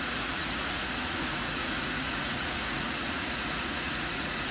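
Steady rushing of a shop vacuum drawing dust and a tool and cutter grinder's wheel spinning, while the wheel is dressed with a cut of about a thousandth of an inch.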